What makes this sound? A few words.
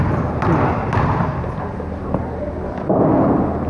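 basketball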